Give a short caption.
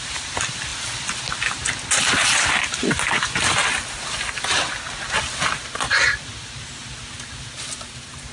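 Footsteps rustling and crunching in dry fallen leaves, in scattered bursts with quiet stretches between and a couple of sharp clicks.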